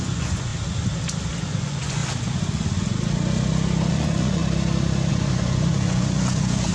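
A motor engine running steadily with a low hum, growing louder about halfway through.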